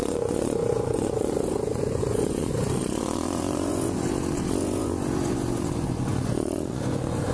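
A 125cc pit bike's single-cylinder engine revving hard under throttle as the rider holds a wheelie, its pitch rising and falling with the throttle.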